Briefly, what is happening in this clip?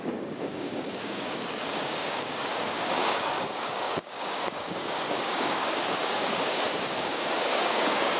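The Chaudière River falls, running through their winter ice: a steady rush of falling water.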